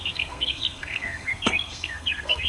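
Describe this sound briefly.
A small songbird singing a quick, varied run of chirps and twittering notes.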